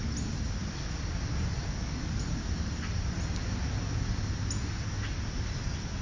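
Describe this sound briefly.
Outdoor ambience.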